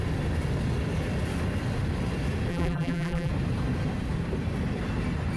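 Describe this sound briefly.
Freight train of hopper, tank and container cars rolling past at trackside: a steady, even rumble of steel wheels on the rails, with wheel clicks over it.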